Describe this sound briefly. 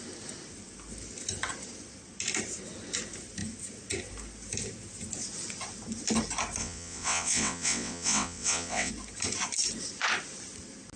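Small metal clicks and clinks of a door's mortice lock faceplate and screws being handled, scattered irregularly.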